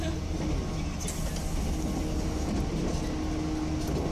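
Running noise of a 185 series electric train heard from inside the passenger car at speed: a steady low rumble of wheels on rail, with a few light clicks.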